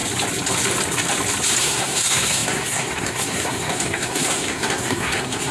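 Thin plastic bag rustling in a few short crinkles, the loudest about two seconds in, over a steady background hiss.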